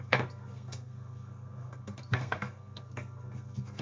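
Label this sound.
kitchen utensils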